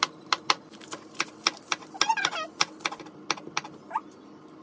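Kitchen knife chopping vegetables (tomato, then spring onion) on a wooden cutting board: a quick run of sharp knocks, about three to four a second, that thins out near the end.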